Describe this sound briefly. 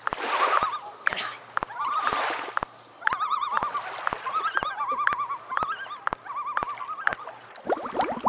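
A flock of flamingos honking: short nasal calls repeated in quick clusters, with a few water splashes among them.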